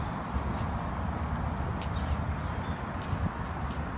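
A heavy horse walking on a lead over soft dirt and grass: irregular dull hoofbeats with a few sharp ticks, over a steady low rumble.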